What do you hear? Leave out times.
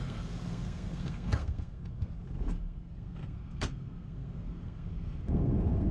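Aircraft noise from an RAF Voyager tanker.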